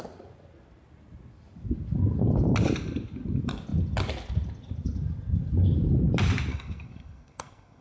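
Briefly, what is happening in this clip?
A jai alai rally.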